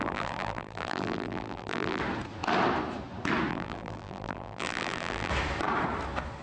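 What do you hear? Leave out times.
Padel rally.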